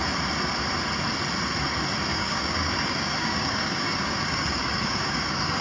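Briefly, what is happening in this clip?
Steady hiss of an LPG gas burner heating a traditional cast-iron berondong popcorn cannon, even and unbroken throughout.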